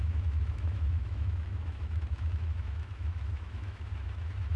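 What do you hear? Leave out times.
A steady, deep low rumble that wavers a little in strength.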